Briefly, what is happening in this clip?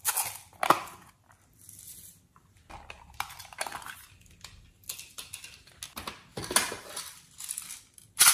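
Small hard-plastic toy cases being handled and clicked open: a run of sharp plastic snaps and clacks, with lighter rattling and scraping of small plastic pieces between them.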